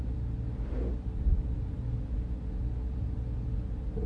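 A steady low rumble with a faint even hum over it.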